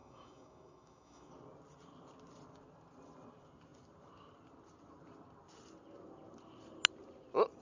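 A gigantic raindrop striking the camera with a single sharp tap about seven seconds in, over a faint, steady outdoor background.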